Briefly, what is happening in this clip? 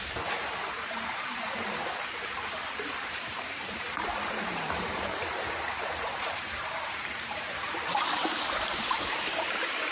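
Small waterfall and its stream running steadily over rock, a continuous rushing and trickling of water.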